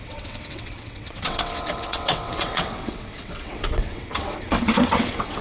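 Vintage CRT television making an odd crackling noise: irregular sharp clicks start about a second in, with a faint steady buzz under them. The owner suspects it comes from the set's speaker or a connection.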